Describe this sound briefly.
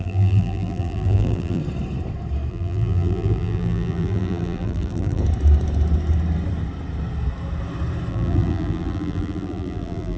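Off-road buggy engines revving under load as the rigs climb sand and rock, the throttle rising and falling.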